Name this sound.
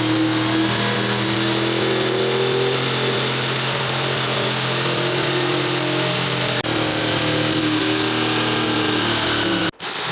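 jigsaw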